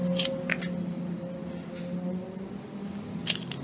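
Light clicks and taps from fingers and nails handling makeup: a few in the first second, then a quick run of about four clicks near the end, over a faint steady low hum.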